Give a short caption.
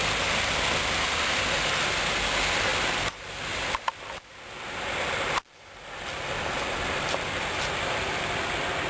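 Steady hiss of heavy wet snowfall pattering on surfaces, much like rain.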